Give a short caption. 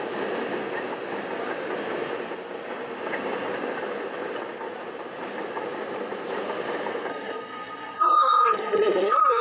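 Reverse-alarm beeping from a radio-controlled bulldozer model's sound module.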